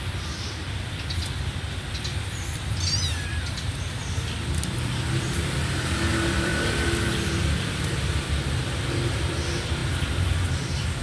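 Steady low outdoor rumble, with a vehicle passing by from about four and a half to seven and a half seconds in. About two and a half seconds in there is a short high, wavering call that falls in pitch.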